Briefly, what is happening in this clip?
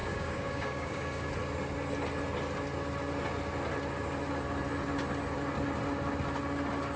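HEN RBM-S tractor-mounted stone crusher working, its rotor running steadily as it crushes coarse gravel of a track surface, together with the tractor's engine under load. A few sharp clicks of stones being struck stand out now and then.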